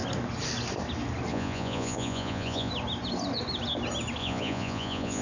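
Small birds chirping, a busy run of short, quick high notes that thickens in the middle, over a steady low background hum.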